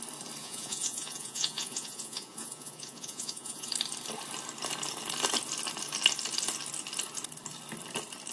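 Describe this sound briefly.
Potato zrazy (cheese-filled potato patties) frying in hot vegetable oil in a stainless-steel pan.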